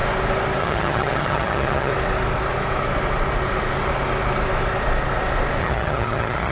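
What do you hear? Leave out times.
Hitachi 245 excavator's diesel engine running steadily under load as its hydraulics dig and swing.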